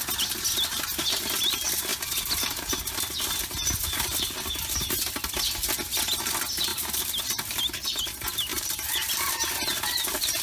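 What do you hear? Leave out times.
A bowlful of Pekin ducklings peeping continuously, many short high peeps overlapping.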